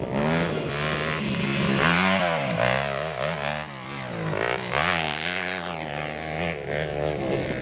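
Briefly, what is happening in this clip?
Motocross dirt bike engine revving.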